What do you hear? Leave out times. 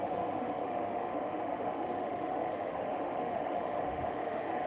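Steady mechanical running noise with a faint hum from O gauge model trains on the layout, even and unbroken throughout.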